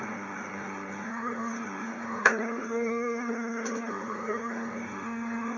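Steady electrical hum with a fainter tone that steps between two pitches on and off, and a sharp knock about two seconds in.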